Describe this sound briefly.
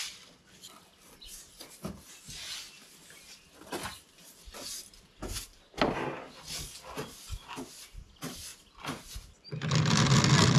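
A broom sweeping leaves and debris out of a canoe in irregular strokes.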